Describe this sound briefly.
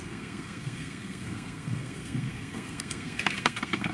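Low, steady rumble of room noise during a pause in speech.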